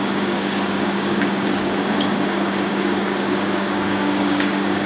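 Steady low machine hum of running room equipment, with a few faint ticks.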